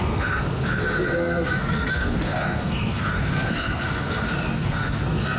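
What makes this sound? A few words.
crow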